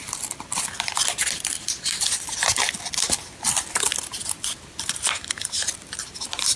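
Origami paper being folded and creased by hand along its pre-creases: a run of short, crisp paper crackles and crinkles at irregular intervals, a few of them sharper than the rest.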